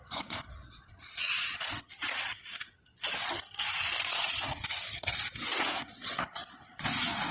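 Paper rustling and crinkling in irregular bursts as the glossy pages of a picture book are handled and turned.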